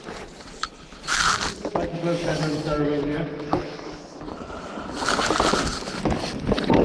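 Rope, gloves and clothing scraping and rustling in short rough bursts during a rope descent, with a faint voice in between and a few sharp knocks near the end.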